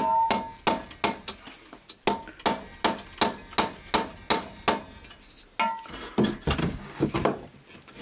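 Wooden mallet striking a wooden dowel used as a drift in the rusted cast-iron base of a drill press, trying to drive out the rust-seized column: a steady run of sharp blows about three a second for some five seconds, the first few with a metallic ring, then softer, quicker knocks near the end.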